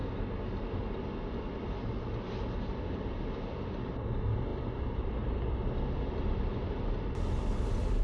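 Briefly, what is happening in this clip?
Steady engine and tyre road noise heard inside a moving car's cabin.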